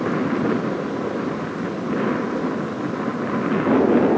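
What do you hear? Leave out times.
Jet noise from the Blue Impulse team's Kawasaki T-4 jets flying at a distance.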